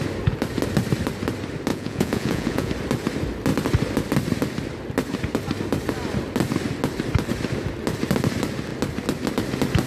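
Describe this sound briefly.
Fireworks display: aerial shells bursting and crackling.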